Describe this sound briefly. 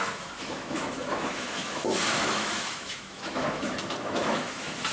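Metal cooking pots clanking and knocking as they are handled and set down, with water running from a tap into a pot.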